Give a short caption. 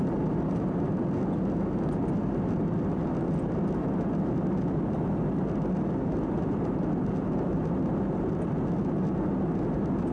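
Steady cabin noise of an Airbus A321neo in flight: engine and airflow noise heard from inside the passenger cabin.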